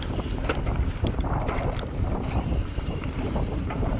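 Mountain bike riding on a dirt forest trail: wind rushing over the microphone and tyres rumbling over the ground, with scattered sharp clicks and rattles from the bike.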